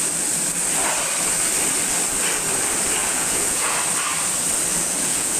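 Pressure-washer water jet spraying a motorcycle's engine and front wheel: a steady, even hiss.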